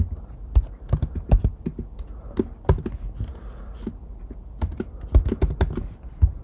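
Typing on a computer keyboard: irregular single keystrokes and short runs of key clicks, some struck harder than others.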